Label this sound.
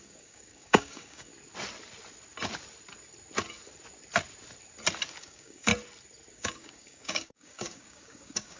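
chopping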